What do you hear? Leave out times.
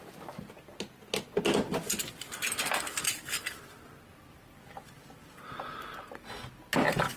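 Clicks, rattles and rustles of wires and small hand tools being handled on a wooden workbench as wire ends are prepared for splicing.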